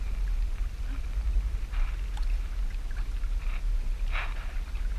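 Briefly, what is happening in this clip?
Canoe paddling.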